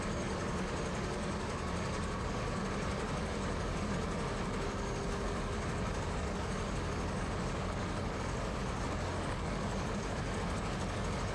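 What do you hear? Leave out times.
Airbus H125 (AS350 B3e Esquilo) helicopter's Arriel 2D turboshaft engine and rotor running steadily.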